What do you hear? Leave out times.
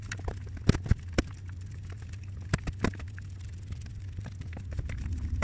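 Hands squeezing and shaping raw minced beef in a stainless steel bowl.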